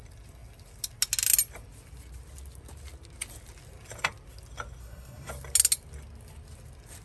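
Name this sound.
air blow gun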